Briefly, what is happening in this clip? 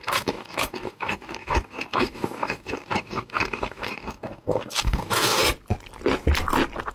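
Close-miked eating of noodles in black bean sauce.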